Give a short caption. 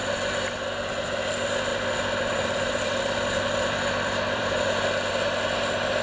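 Caterpillar Challenger MT865C tracked tractor's C18 six-cylinder diesel running steadily under load as it pulls a plough through the soil, with a thin high whine over the engine note.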